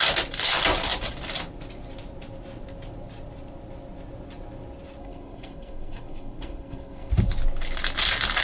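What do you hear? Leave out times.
Trading cards and a foil pack wrapper being handled.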